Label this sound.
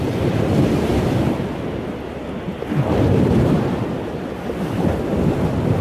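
sea waves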